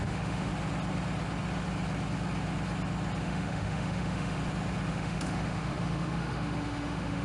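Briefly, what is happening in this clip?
The 6.7-litre inline-six turbo diesel of a 2010 Dodge Ram 5500 bucket truck idling steadily.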